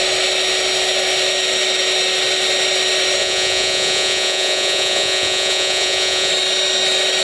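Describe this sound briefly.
Craft heat tool running steadily, blowing hot air over a wet watercolour card to dry it: an even rush of air with a constant motor whine.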